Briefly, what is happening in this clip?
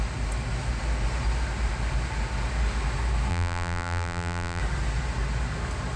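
Empty autorack freight cars rolling past: a steady noise of steel wheels on rail, heaviest in the low end.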